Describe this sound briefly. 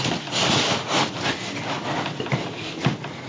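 A plastic spring shoe tree being pushed into the knit upper of a sneaker: fabric rustling and rubbing with small clicks and knocks.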